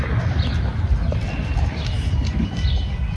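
Outdoor ambience dominated by a low, unsteady rumble, with a few bird chirps and thin whistles in the second half. Faint hoofbeats of a horse moving over sand footing lie under it.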